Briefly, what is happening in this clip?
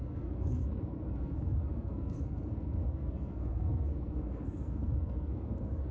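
Car road noise heard inside the cabin while driving: a steady low rumble of tyres and engine.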